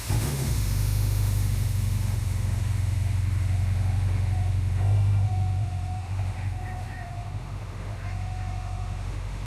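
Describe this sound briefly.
Ferrari V8 supercar engines running in slow town traffic.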